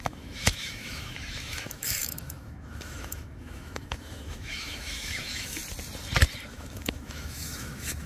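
Spinning or casting reel being worked while a hooked sturgeon is fought, its mechanism clicking and scraping, mixed with handling rubs and a few sharp knocks, the loudest about six seconds in.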